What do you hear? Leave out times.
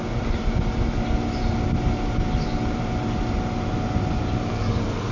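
Amtrak Northeast Regional passenger train standing at the platform, giving a steady low rumble and hum of running equipment.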